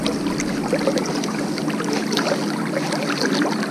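River water lapping and rippling close to the microphone, with scattered small ticks and drips over a steady low hum.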